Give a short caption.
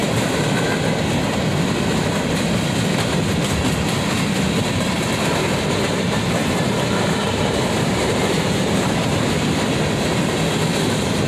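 Freight train of open hopper cars and tank cars rolling past at a steady speed, steel wheels running on the rails in an even, continuous rumble.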